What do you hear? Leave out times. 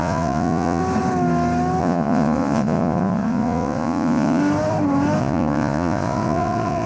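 Turbocharged six-cylinder drift car engine heard from the cockpit, revving up and down sharply as the throttle is worked, over a steady tyre hiss. The car is running with a disintegrated wastegate diaphragm, so the ECU is cutting power to hold boost down.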